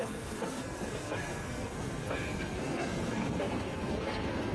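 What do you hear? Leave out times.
OO-gauge model trains running on layout track, wheels clicking over the rail joints.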